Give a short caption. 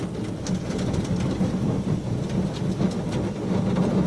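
Soft-touch car wash's cloth brushes and water spray scrubbing and slapping over the car, heard from inside the cabin.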